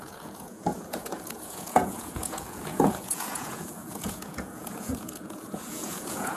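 Movement noise: scattered, irregular soft knocks and clicks over a low rustling.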